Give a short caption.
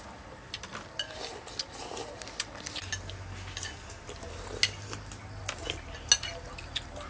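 Metal spoons clinking and scraping against ceramic soup bowls while eating, in sharp, irregular clicks through the whole stretch.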